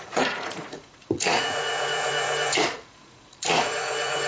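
A small DC gear motor switched through a magnetic contactor: it starts with a sharp clack, runs with a steady whine for about a second and a half, and stops with another clack. About a second later it starts again and keeps running. A lighter click comes just before the first start.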